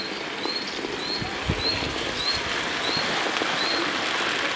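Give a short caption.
Drumstick (moringa) leaves sizzling and crackling in a hot aluminium pot over a wood fire, a steady hiss that slowly grows louder.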